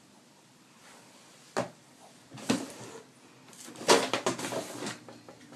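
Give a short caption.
Maltese dog chewing a dental chew treat: irregular sharp crunches and clicks at uneven intervals.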